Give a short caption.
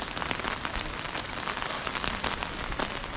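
Heavy rain falling steadily: a dense patter of many small drop strikes over an even wash of noise.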